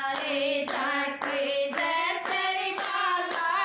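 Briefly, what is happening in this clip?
A group of women singing a Hindu devotional bhajan together, keeping time with steady hand claps.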